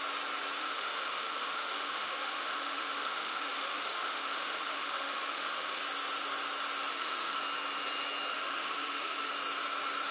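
QuickFill AC electric air pump running steadily, blowing air into an exercise ball through its valve: a constant motor hum over rushing air.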